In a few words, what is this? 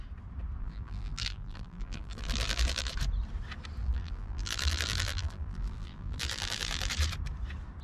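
screwdriver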